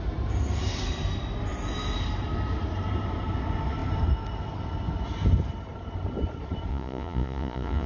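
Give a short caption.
Class 66 diesel freight locomotive approaching and passing slowly with a train of box wagons, its engine running under a heavy rumble of wheels on rail.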